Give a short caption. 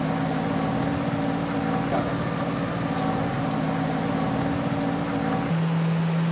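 A watercraft engine running steadily, starting abruptly.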